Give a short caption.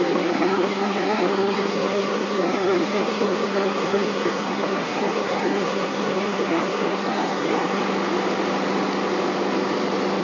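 Tractor engine running steadily, driving a towed grape harvester, with steady machinery noise over the engine tone.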